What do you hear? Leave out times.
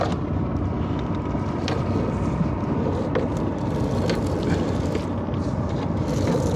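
Small fishing boat's engine running steadily, with a few short sharp knocks over it.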